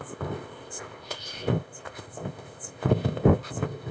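A large bedspread being shaken out and spread over a bed: fabric flapping and rustling, with soft thumps as it lands, the loudest just after the middle. A short high squeak or chirp sounds about a second in.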